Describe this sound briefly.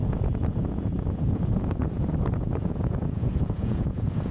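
Wind buffeting the microphone of a camera carried on a racing bicycle at race speed: a steady, gusty low rumble.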